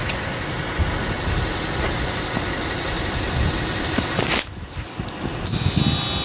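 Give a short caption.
Wind buffeting the camera microphone in uneven low gusts.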